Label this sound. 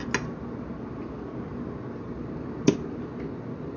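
cutlery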